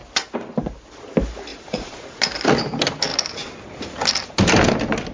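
A run of wooden knocks and thuds, with a door shut hard about four and a half seconds in.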